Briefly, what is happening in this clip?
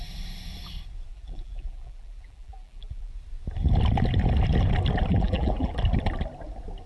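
Scuba diver breathing underwater through a regulator. There is a hissing inhale through the demand valve.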